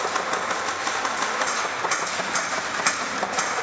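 Airsoft guns firing: an irregular patter of sharp clicks and pops, several a second, over a steady din.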